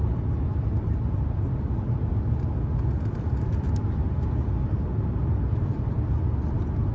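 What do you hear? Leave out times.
Airbus A350-900 cabin noise heard from a window seat behind the wing on approach: a steady low rumble of the Rolls-Royce Trent XWB engines and airflow.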